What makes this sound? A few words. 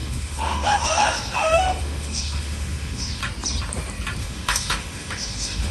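rooster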